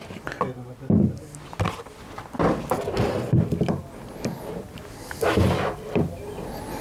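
Cardboard box scraping and rustling as hard-cased prismatic LiFePO4 battery cells are slid out. Several sharp knocks come as the cells are set down on a wooden table and pushed together.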